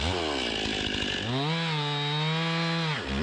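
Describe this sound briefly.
Gas chainsaw felling a standing tree: the engine is throttled up into the cut and let back down to idle again and again, its pitch wavering and sagging as the chain bites into the trunk.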